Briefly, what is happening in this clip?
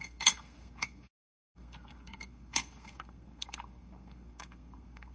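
Scattered small clicks and knocks from a KDW toy front-loader garbage truck being worked by hand, its fork arms and miniature dumpster tapping together, over faint handling rustle.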